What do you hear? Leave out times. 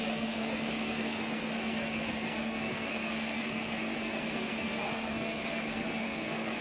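Diesel engine of a stationary passenger train running steadily at idle: a constant drone with a steady low hum and a hiss above it.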